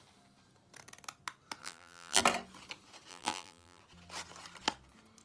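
Small craft scissors making a few short snips into cardstock, followed by dry paper rustling as the scored sheet is handled and folded. The loudest snip or rasp comes about halfway through.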